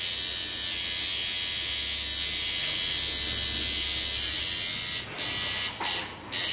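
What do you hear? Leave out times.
Electric tattoo machine buzzing steadily while shading skin.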